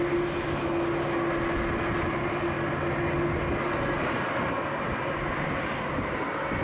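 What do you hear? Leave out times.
Jet airliner engines running at taxi thrust close by.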